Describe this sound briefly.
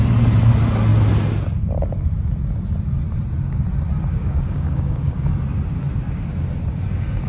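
An Enoden (Enoshima Electric Railway) train running past close by.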